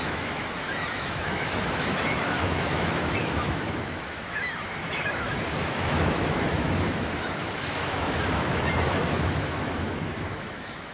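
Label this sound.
ocean waves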